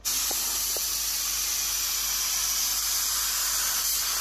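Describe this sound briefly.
A tack rag rubs over the panel.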